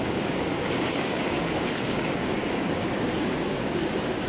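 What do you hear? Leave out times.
Steady rush of turbulent water churning out below a river dam spillway.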